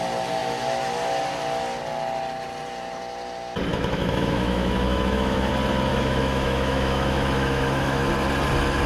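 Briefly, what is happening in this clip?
Small two-stroke moped engines running.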